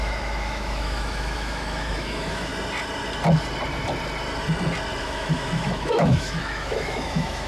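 Small Honda hatchback's engine idling steadily, with a couple of brief sharper sounds over it about three and a half and six seconds in.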